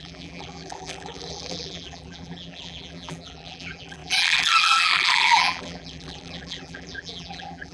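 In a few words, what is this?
rooster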